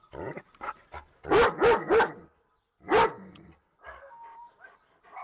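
A dog barking: three quick loud barks about one and a half seconds in, then one more about a second later.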